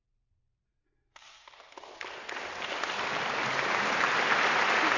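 About a second and a half of near silence, then audience applause breaks out and swells to full, steady clapping.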